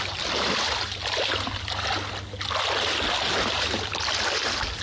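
Outdoor wind and water noise: small waves washing in the shallows around a beached boat, rising and falling in surges, over a steady low rumble.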